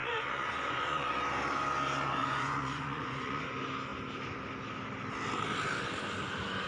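Road traffic: a motor vehicle's engine running close by over steady traffic noise, its hum easing off about halfway through.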